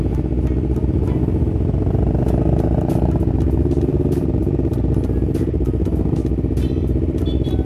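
Kawasaki Ninja 250 FI parallel-twin engine running as the motorcycle rolls off at low speed, its note rising slightly about two and a half seconds in.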